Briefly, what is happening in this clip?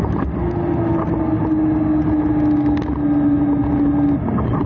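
Electric RC car (JLB Cheetah 4WD with brushless motor) running flat out over dirt and grass, its motor whine rising and falling in pitch with the throttle, over a constant rumble and scrape from the wheels and the ride-along camera mount.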